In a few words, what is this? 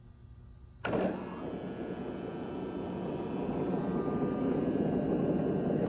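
cylindrical grinder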